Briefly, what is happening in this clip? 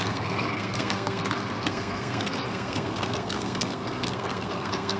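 Model train goods wagons rolling past on the track: a steady hum with many small clicks of the wheels running over the rails and joints.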